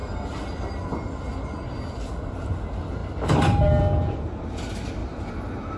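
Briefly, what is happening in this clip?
Electric commuter train pulling away and running on the track, heard from the driver's cab: a steady low rumble with scattered clicks of wheels over rail joints and points.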